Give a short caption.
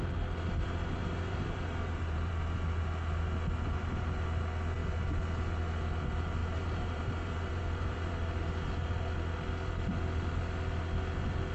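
Honda ADV160 scooter's single-cylinder engine running steadily while riding, with a steady rush of noise beneath.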